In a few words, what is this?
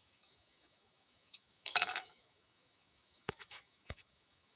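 cricket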